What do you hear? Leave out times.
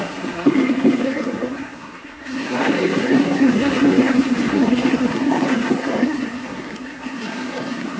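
Toilets flushing, water rushing and swirling down the bowl. Several flushes follow one another.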